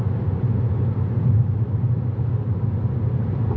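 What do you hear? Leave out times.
Steady low road and engine drone heard inside a car's cabin while driving on a motorway.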